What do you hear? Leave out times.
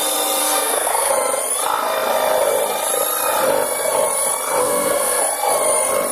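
Electric drill boring a 35 mm Forstner-type hinge bit into a laminated board, cutting the cup hole for a concealed cabinet hinge.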